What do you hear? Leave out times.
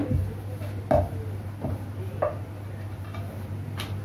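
Wooden rolling pin knocking and clacking against a metal plate as dough is rolled out into a roti: a few irregular sharp knocks.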